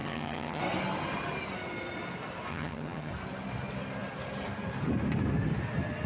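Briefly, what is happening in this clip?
Diesel engine of a side-loader garbage truck pulling away and driving past, its pitch rising as it accelerates.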